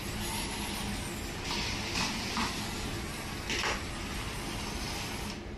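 A few light knocks and taps over a steady hiss: a small wheeled robot bumping and pushing a plastic ball across a tabletop. The loudest knock comes about three and a half seconds in.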